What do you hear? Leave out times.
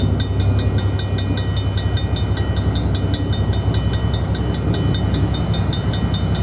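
A grade-crossing bell ringing rapidly over the steady low hum of a diesel train drawing closer.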